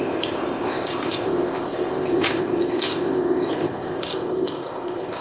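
Mouth sounds of someone eating sauce-soaked bread: scattered wet chewing clicks and smacks, the sharpest about three seconds in. Birds chirp in quick repeated calls through the first two seconds. A faint steady hum runs underneath.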